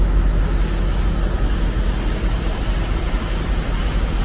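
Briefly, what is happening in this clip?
Steady low rumble of wind on the microphone over the sea's wash, with a soft hiss above it.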